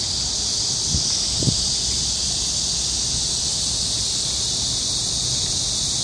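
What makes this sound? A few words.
cicada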